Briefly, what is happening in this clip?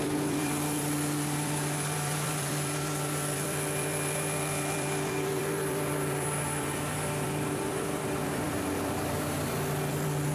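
Cummins GTA28 natural gas V12 engine of a 500 kW standby generator set running steadily at its constant 1800 rpm, heard from inside its sound-attenuated enclosure.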